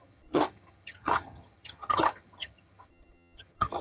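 Doritos tortilla chips being bitten and chewed: a few short, separate crunches about a second apart, the first the loudest, with quiet gaps between.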